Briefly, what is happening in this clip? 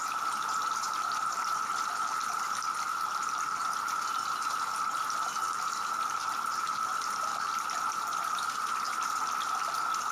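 Two-tier garden fountain running steadily, water splashing from the upper bowl into the lower basin.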